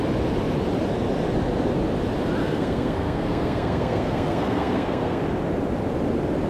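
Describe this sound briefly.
Ocean surf breaking and washing in a steady rush, with wind buffeting the microphone.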